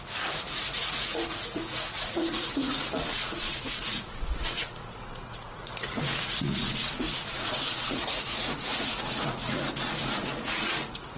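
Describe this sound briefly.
Hand sanding on car bodywork: sandpaper rubbing the panel in irregular scratchy strokes with short pauses.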